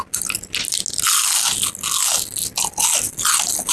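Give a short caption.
Close-miked crunching and chewing of crispy breaded fried shrimp.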